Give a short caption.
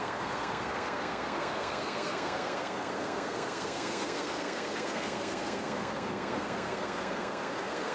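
Freight train cars rolling steadily past at speed: the continuous rumble and rattle of steel wheels on the rails.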